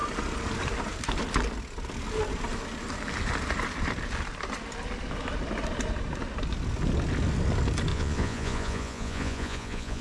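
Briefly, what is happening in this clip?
Mountain bike riding down a dirt trail: wind rumbling on the microphone over the rolling of the tyres, with occasional sharp knocks and rattles from the bike over rough ground.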